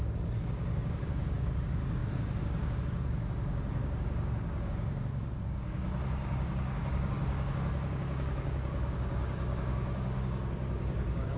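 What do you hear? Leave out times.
Steady low engine rumble of a running machine.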